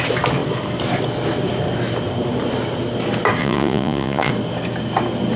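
A few sharp metallic clicks and clinks from an old steel hydraulic floor jack as its lift arm is raised by hand, over a faint steady hiss.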